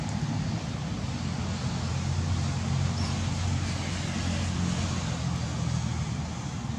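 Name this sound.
traffic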